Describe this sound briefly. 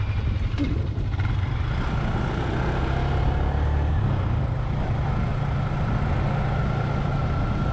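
Motorcycle engine running steadily while riding along a road, with heavy wind rumble on the microphone.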